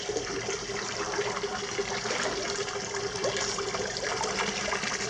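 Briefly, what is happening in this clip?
Hot-spring water pouring from a wooden spout into a rock-lined open-air bath: a steady splashing trickle, with a few brief knocks.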